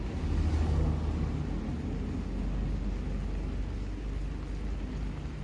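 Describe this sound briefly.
Steady heavy rain falling and splashing on a wet concrete driveway and garden plants.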